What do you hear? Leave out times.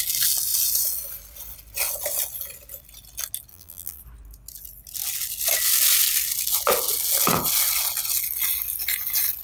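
Plastic food-prep gloves rustling and crinkling as hands handle and rub seasoning into raw pork belly in a ceramic bowl, in bursts with short pauses. A few sharp clinks of a spoon against the bowl.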